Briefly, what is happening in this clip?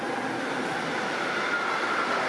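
Freight train running through a station behind an electric locomotive.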